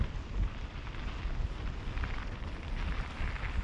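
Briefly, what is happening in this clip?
Wind buffeting a camera microphone on a mountain bike descending dirt singletrack, over the rumble and rattle of the bike on the trail.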